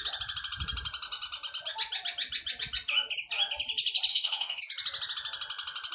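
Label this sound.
shrike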